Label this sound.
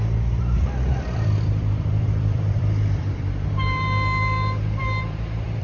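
engine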